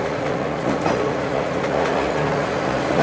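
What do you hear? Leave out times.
Diesel railcar running along the line, heard from inside the car: clicks of the wheels over rail joints.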